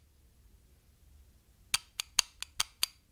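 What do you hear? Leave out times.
The grip safety of a Springfield Armory 1911 Lightweight Operator pistol being squeezed in and let out again and again, giving a string of sharp metallic clicks in irregular clusters.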